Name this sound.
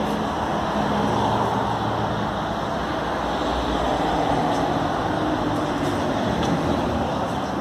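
road traffic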